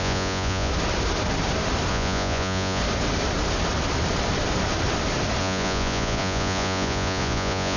Ambience Room
Athmo, Room